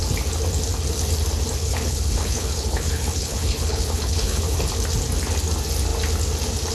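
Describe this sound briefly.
Flour-dredged boneless chicken thighs frying in hot oil in a skillet: a steady sizzle with many fine crackling pops, over a low steady hum.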